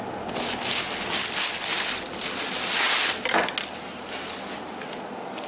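Thin clear plastic bag crinkling and rustling as a folded T-shirt is pulled out of it, loudest from about a half to three and a half seconds in, then dying down to softer handling of the fabric.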